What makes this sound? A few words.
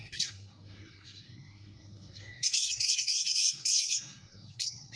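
lovebird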